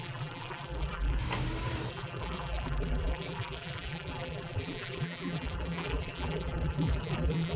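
Vinegar poured in a thin stream from a plastic bottle into broth in a wok, with a few sharp clicks and a steady low hum underneath.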